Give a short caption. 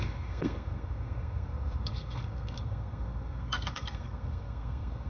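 Vintage Browning Explorer recurve bow loosed.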